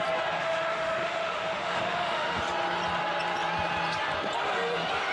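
Basketball dribbled on a hardwood court, a few separate bounces, over steady arena background noise with held droning tones.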